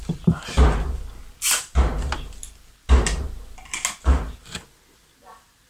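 A run of dull thumps and knocks, about one a second, each trailing off in a short rustle, ending about four and a half seconds in.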